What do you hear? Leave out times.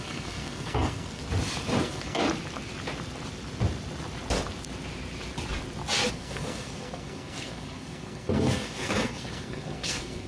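Scattered kitchen knocks and clunks, about a dozen, from a refrigerator door and its contents being handled.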